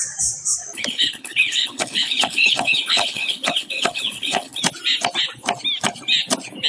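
Knife chopping coriander stems against a wooden cutting board, about three quick chops a second, starting about a second in. Birds chirp repeatedly in the background.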